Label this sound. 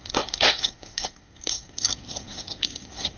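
slime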